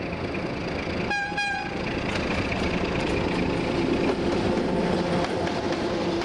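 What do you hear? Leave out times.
A 060-DA (LDE2100) diesel-electric locomotive with a Sulzer engine approaches, its engine growing steadily louder.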